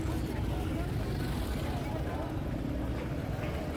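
Street crowd noise: indistinct voices of people walking, over the steady hum of traffic and motor scooters.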